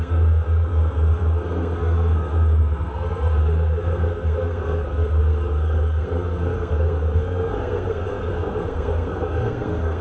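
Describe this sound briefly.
DJI Phantom quadcopter's electric motors and propellers running steadily in flight, heard from the aircraft's own camera: a loud, steady buzzing hum with a thin high whine on top.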